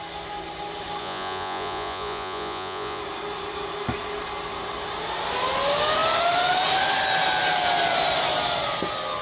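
HPE ProLiant DL380 Gen9 server's cooling fans running during boot, swelling slowly, then ramping up from about four and a half seconds in to a loud whine that rises in pitch, peaks and eases back down near the end.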